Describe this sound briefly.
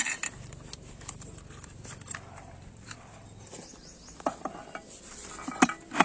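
Hand tools and metal engine parts clinking and clattering as a Hero Honda Passion Pro engine is taken apart by hand.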